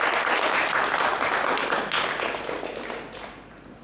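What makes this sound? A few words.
audience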